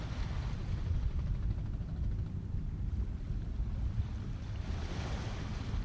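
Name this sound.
waves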